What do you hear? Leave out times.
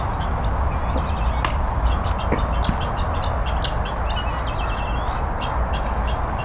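A flock of guinea fowl calling in short, harsh, repeated notes.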